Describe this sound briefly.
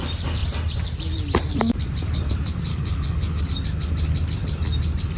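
Insects trilling in rapid, even pulses over a low steady rumble.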